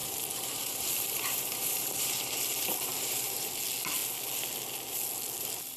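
Spinach sizzling in sesame oil in a frying pan while a wooden spatula stirs and turns it, a steady hiss with a single sharp tap about three and a half seconds in.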